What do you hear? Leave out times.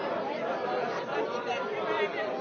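Crowd chatter: many people talking at once in a large room, a steady hum of overlapping conversation with no single voice standing out.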